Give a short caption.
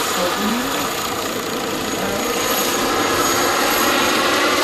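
Jakadofsky Pro X kerosene turbine and rotors of a giant 1:2.6 scale SA-315B Lama model helicopter in flight, with a steady high-pitched turbine whine over the rotor noise.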